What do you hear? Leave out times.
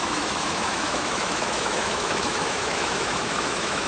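Small mountain brook babbling over rocks: a steady rushing and trickling of water.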